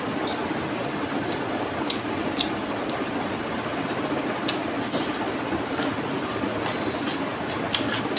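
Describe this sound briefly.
Eating sounds from chicken on the bone held in the fingers: chewing and sucking, with irregular wet mouth clicks and smacks over a steady background hiss.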